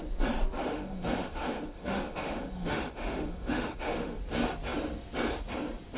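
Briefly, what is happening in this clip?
A black Labrador panting, played back slowed down.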